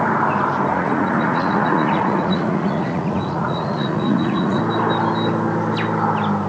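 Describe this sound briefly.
Birds calling and chirping in coastal bushland.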